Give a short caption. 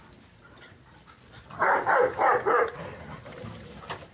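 Dogs barking in quick volleys of several barks each, about five volleys spread out with pauses between, during rough play.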